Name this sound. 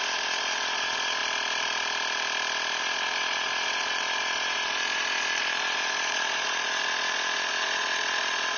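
air pump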